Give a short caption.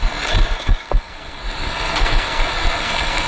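Polini-tuned Piaggio Ciao SC moped's small single-cylinder two-stroke engine running under throttle off-road, its pitch rising and falling with the throttle.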